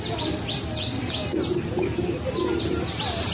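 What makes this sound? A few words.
bird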